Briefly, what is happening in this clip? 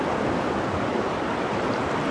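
Steady rushing of a fast-flowing river current around the canoe.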